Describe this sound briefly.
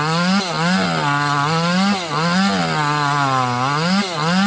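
Chainsaw ripping lengthwise through a log of pink bayur wood. The engine runs loud and steady under load.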